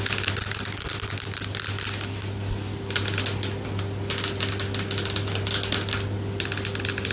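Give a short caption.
Close-miked crinkling with dense small clicks and taps, an ASMR trigger, over a steady low hum.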